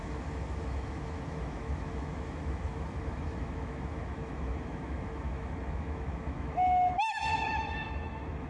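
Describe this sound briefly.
A class 110 electric locomotive stands with a steady hum.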